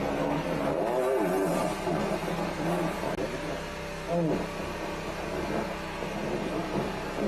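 Engine of a 13-horsepower high-pressure sewer jetter running steadily while the jetting hose clears a drain line.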